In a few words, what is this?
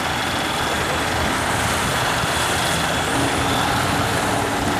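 off-road vehicle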